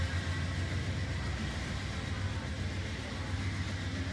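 Amtrak passenger cars rolling past alongside a station platform, wheels running on the rails with a steady low rumble.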